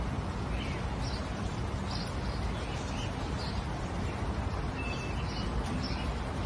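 A loud, steady rushing noise with short bird chirps scattered through it, about a dozen.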